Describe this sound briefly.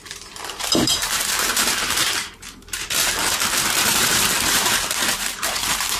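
Plastic piping bag crinkling and rustling as it is handled and filled with a spatula, in irregular stretches with short pauses.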